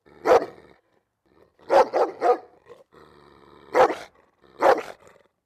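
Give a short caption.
A dog barking repeatedly in short, sharp barks.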